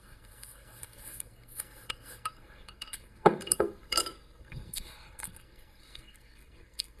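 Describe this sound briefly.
Close eating sounds: chopsticks clicking against a ceramic rice bowl as rice is shovelled into the mouth, and chewing.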